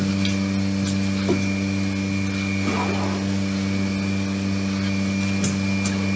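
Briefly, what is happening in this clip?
Steady low electrical hum with a thin high whine above it. A few faint scrapes and clicks come and go.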